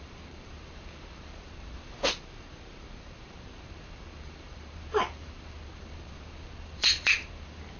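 A dog-training clicker clicks twice near the end, a quarter second apart, sharp and loud, marking the cat's right move for a treat. Under it runs a low steady hum, with a brief faint sound a couple of seconds in.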